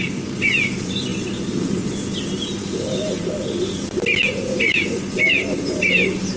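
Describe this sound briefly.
Garden birds calling faintly.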